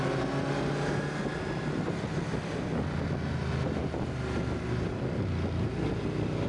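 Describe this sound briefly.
Motorcycle engine heard from the rider's seat while under way. Its pitch climbs and drops again and again as it pulls through the gears.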